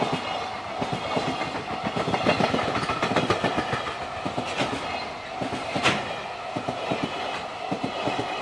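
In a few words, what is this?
freight train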